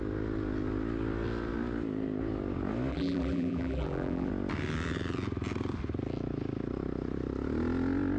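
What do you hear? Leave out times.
Several motocross dirt bike engines running together and revving, their pitch dipping and climbing as the throttle changes.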